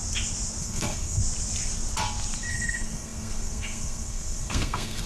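A steady high insect buzz that cuts off near the end, over rustling in dry leaves. Three sharp metallic clinks come from a metal ladder tree stand's sections being handled, the middle one ringing briefly.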